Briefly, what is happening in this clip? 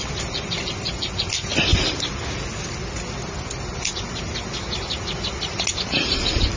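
Hand shears snipping twigs and small branches.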